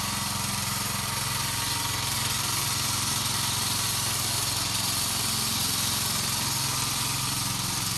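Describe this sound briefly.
Wheel Horse garden tractor's engine running steadily under load while it pulls a single-furrow plough through soil.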